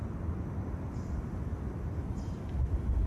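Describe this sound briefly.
Outdoor ambience.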